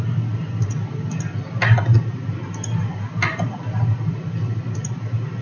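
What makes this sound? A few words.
computer mouse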